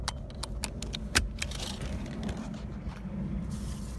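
Metal seat-belt tongue and buckle rattling and clicking, a quick run of sharp clicks about a half to one and a half seconds in, over the steady low hum of the 1989 Oldsmobile Cutlass Ciera's engine heard from inside the cabin.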